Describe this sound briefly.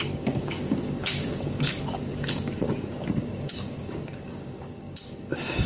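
Instant noodles being eaten with a spoon and fork: slurping and chewing, with cutlery clicking and scraping against the bowl. A few dull thumps come in.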